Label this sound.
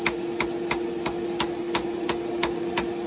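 hammer on anvil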